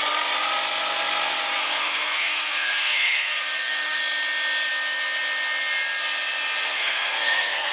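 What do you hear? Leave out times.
DeWalt electric miter saw cutting a 3-inch PVC 90-degree elbow in half.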